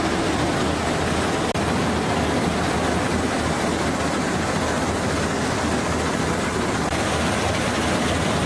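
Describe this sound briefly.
Channy 930 combine harvester running steadily while it harvests a standing paddy crop: a constant loud machine noise with a low engine hum underneath.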